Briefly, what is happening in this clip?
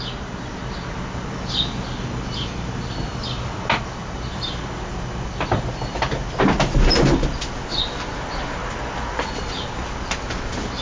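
Vintage SMC Laguna ceiling fan with a low, steady motor hum, joined by short high chirps that recur irregularly and a few clicks.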